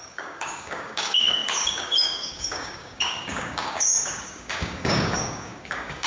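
Table tennis doubles rally: the ball clicking sharply off the rackets and the table about two to three times a second, many hits with a short high ping.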